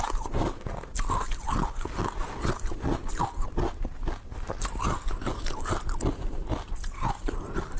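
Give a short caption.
Carbonated ice cubes being bitten and chewed right at a lapel microphone.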